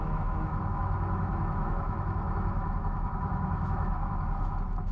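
Volvo LM225 loader tractor's engine running steadily under load as it drives forward pushing a bucket of snow.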